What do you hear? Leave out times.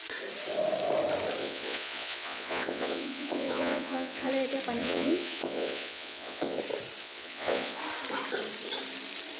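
Chicken pieces in spice paste sizzling as they fry in a kadai. A steel spoon stirs them, with repeated short scrapes and knocks against the pan.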